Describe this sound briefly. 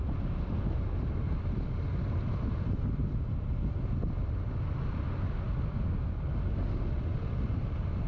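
Motorcycle engine running steadily while riding, with wind buffeting the microphone.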